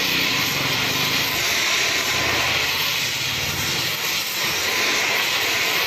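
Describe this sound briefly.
Gas welding torch burning with a steady hiss, its flame played on a submersible motor rotor while brazing.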